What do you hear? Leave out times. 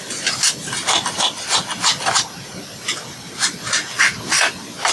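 Foam ink blending tool brushed repeatedly along the edges of a cut paper piece.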